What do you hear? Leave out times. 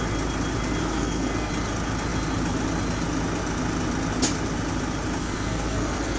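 Ashok Leyland bus's diesel engine idling steadily.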